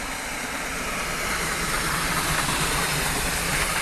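Steam locomotive hauling a carriage past close by: a steady rumble and hiss that grows a little louder.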